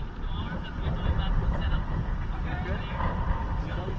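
Indistinct voices of people chatting aboard an open boat, over a continuous low rumble of wind and boat noise.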